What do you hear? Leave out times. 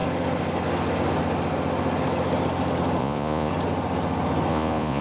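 Fishing boat's engine running steadily: a continuous low hum.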